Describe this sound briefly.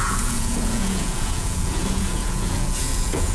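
Bacon-wrapped jalapeno poppers sizzling as they are set onto a hot charcoal grill grate, with a few light knocks as pieces go down.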